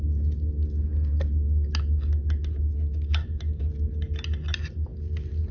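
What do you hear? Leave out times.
Scattered small clicks and scrapes of a thin metal tool and gloved fingers working at a freshly seated crankshaft nose seal in a Lycoming engine's crankcase, over a steady low hum.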